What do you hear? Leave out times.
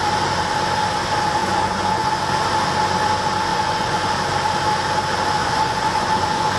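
Cessna 172's engine and propeller running steadily in flight, heard inside the cabin as a loud, even drone with a steady high whine over it.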